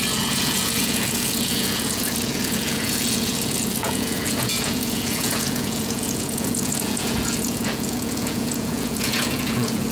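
Test drops of tempura batter frying in hot oil in an iron frying pot: a steady sizzling hiss with scattered small pops over a low steady hum, and one sharp click near the end. The drops rising to the surface before reaching the bottom show the oil is hot enough to fry.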